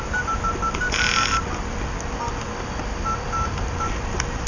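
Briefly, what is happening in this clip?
Handheld phone keypad beeping as its buttons are pressed: short beeps at two alternating pitches in quick, irregular runs, over a steady low background rumble.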